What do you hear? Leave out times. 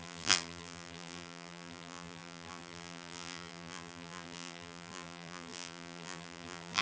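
Pens and a highlighter handled on a desk: scattered sharp clicks and taps as they are picked up and put down.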